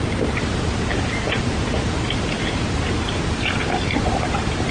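A person drinking from a glass, close to the microphone: sips and swallows with small, scattered wet mouth clicks.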